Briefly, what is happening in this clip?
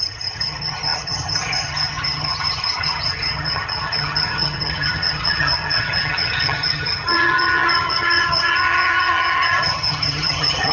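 HBU20 diesel locomotive approaching: a low rumble growing steadily louder.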